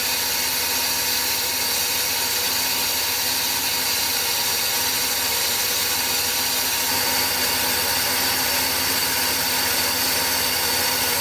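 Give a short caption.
Mercedes 560SL V8 engine running steadily, heard close up under the open bonnet, while it warms up from cold with its coolant still below 50 °C.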